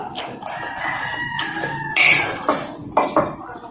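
A rooster crowing once in the background, a long drawn-out call that ends about halfway through, over sharp clinks of a spoon against a plate; the loudest clink comes just after the crow ends.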